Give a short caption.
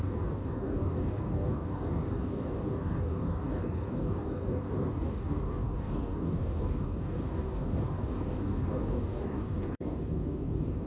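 Steady cabin noise inside an Airbus A321 airliner during its descent: engine and airflow noise heard from a seat over the wing.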